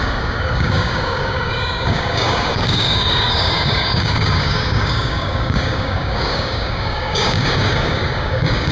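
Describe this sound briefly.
Basketballs bouncing and thudding on a hardwood gym floor at an irregular pace, with occasional short high sneaker squeaks, in a large gym.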